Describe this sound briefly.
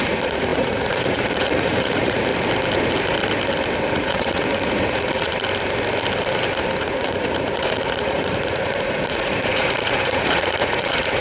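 Buell 1125R sport bike's V-twin engine running steadily at road speed, under a heavy rush of wind over the microphone, with frequent small ticks and knocks from the camera mount.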